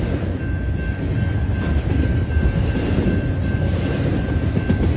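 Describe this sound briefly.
Double-stack intermodal freight train's well cars rolling past.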